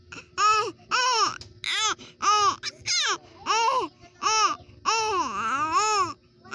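Two-month-old baby cooing: a string of short, high vocal sounds, each rising and falling in pitch, about one every half second to second, with a longer drawn-out one about two-thirds of the way through.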